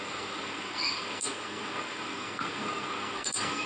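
Computer mouse clicking over faint room hiss: a single click about one and a half seconds in, a faint one later, and a quick double click near the end.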